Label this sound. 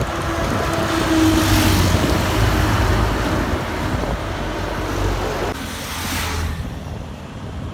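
truck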